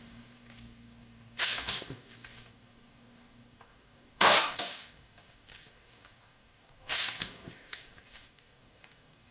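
Toy AWM sniper rifle firing plastic BB pellets at a thermocol sheet: three sharp cracks, evenly spaced a little under three seconds apart, each dying away quickly.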